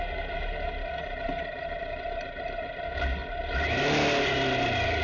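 Sport motorcycle engine running steadily at low revs as the bike slows at a junction, with a couple of single clicks. Then, a little over three seconds in, it gets much louder as the throttle opens and the bike pulls away, the revs rising and then dropping back.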